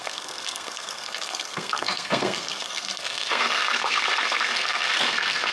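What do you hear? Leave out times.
Restaurant kitchen work.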